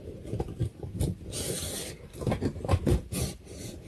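Handling noise: irregular rubbing and scraping with a few sharp clicks and a brief hiss near the middle.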